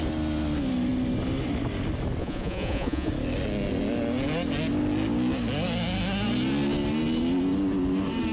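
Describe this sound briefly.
Dirt bike engine heard up close from the rider's helmet, revving up and down over and over with the throttle and gear changes while riding an off-road course.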